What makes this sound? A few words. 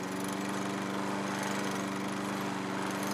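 lawn mower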